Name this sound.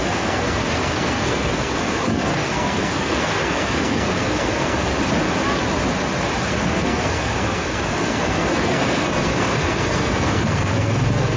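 rushing water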